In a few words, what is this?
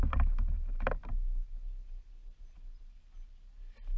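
boat handling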